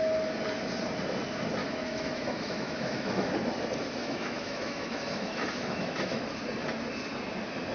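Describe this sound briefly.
London Underground S8 Stock train running at speed, heard from inside the carriage: a steady rumble of wheels on track.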